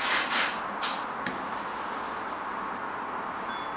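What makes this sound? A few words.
handling noise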